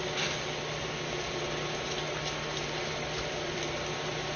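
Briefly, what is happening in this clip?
A plastic bottle's screw cap twisted open.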